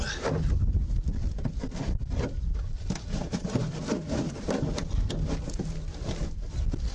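Plastic wheel-arch liner on a Lada Niva scraping and crackling in a run of short clicks as it is worked loose from the arch, where it has stuck to the anti-corrosion coating. A steady low rumble of wind on the microphone runs underneath.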